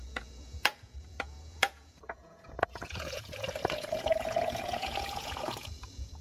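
Coconut water pouring from a freshly opened young coconut into a plastic cup: a splashing stream for about three seconds, its pitch rising as the cup fills, then stopping abruptly. Before the pour, several sharp taps.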